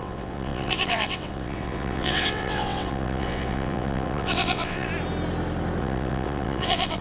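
Goats bleating about four times, short high wavering cries spaced a couple of seconds apart, over the steady low hum of an idling tractor.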